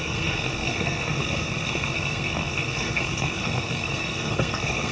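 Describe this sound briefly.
A small pump running steadily with a continuous hum and rushing water, pushing water through a tube over the gills of an anesthetized fish. Faint scattered ticks sit on top of it.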